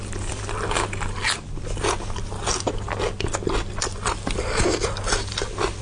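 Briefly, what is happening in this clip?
Close-miked eating of braised pork knuckle: steady chewing and biting with a dense run of short, sharp mouth clicks, over a faint steady low hum.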